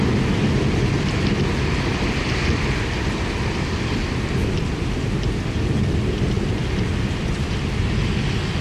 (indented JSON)
{
  "title": "Kapelstraat, Rotterdam, Netherlands - Thunderstorm",
  "date": "2021-05-09 20:00:00",
  "description": "Thunderstorm and rain. Recorded with a Dodotronic parabolic stereo.",
  "latitude": "51.91",
  "longitude": "4.46",
  "altitude": "7",
  "timezone": "Europe/Amsterdam"
}